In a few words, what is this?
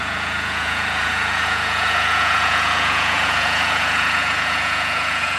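motorcycle engine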